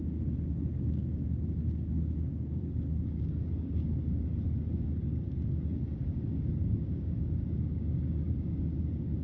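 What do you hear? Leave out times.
Steady, loud cabin rumble of a Boeing 737 airliner's jet engines and airflow, heard from a window seat while the plane climbs after takeoff.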